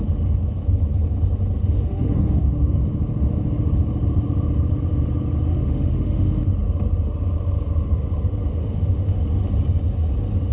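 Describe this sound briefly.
Honda NC700's parallel-twin engine running, heard from the bike itself, with a steady low rumble.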